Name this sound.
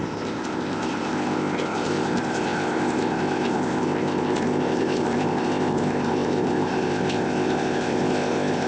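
forge blower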